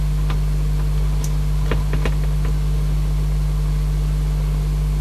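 A steady low electrical hum, with a few faint small clicks about half a second and two seconds in as fingers handle small parts of a cassette deck's tape mechanism.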